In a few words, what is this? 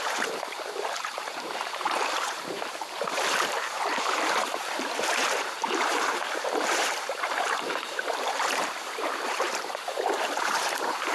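footsteps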